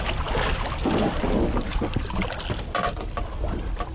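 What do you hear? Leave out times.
Water splashing and sloshing beside a boat hull as a hooked grouper thrashes at the surface and is grabbed by hand, with wind on the microphone and a few short, sharp knocks.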